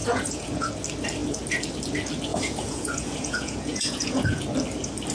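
Cat lapping water from a glass goldfish bowl: faint, irregular little drips and plinks several times a second, with a sharper tick about four seconds in.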